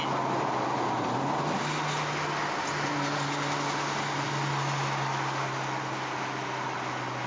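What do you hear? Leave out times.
Honda City's 1.5-litre i-VTEC four-cylinder engine pulling under load, heard from inside the cabin over road noise.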